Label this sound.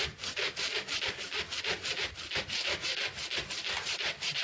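sawing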